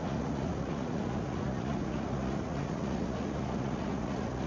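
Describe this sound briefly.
Stationary steam engine with a large spinning flywheel, driving belt-powered sawmill machinery: a steady, loud mechanical running noise.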